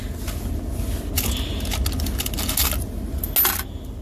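Loose coins clinking against each other and a metal tin as fingers rummage through them, a few scattered sharp clicks, over a steady low rumble.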